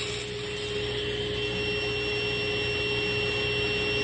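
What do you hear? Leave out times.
Table saw running with a steady hum, cutting small wooden pieces held in a jig on a crosscut sled to square their ends.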